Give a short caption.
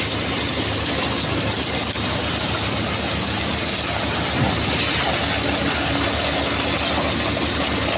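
An engine running steadily.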